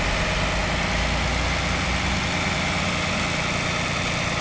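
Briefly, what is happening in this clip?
Farm tractor's engine running steadily at low revs.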